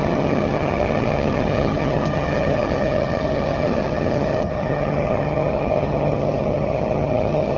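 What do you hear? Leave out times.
Tokyu 5050 series train's Hitachi IGBT-VVVF inverter and traction motors whining, heard from inside the car.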